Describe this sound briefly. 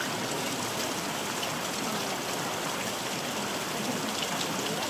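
Heavy rain pouring steadily, a constant even hiss.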